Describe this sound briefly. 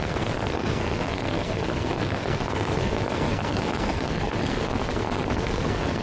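Steady rain falling on wet pavement, an even hiss of many drops that does not let up.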